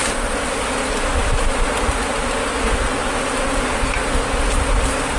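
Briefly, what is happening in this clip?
Asian honey bees (Apis cerana) buzzing in a faint, steady hum around an exposed comb, with a couple of short clicks.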